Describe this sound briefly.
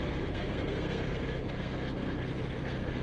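ATV quad bike engine running at a steady cruising pace along a gravel track, with a steady rushing noise beneath it.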